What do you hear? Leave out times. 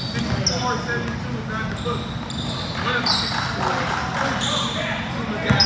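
Basketball being bounced on a hardwood gym floor, with short high-pitched sneaker squeaks and scattered voices of players and onlookers, all echoing in a large hall.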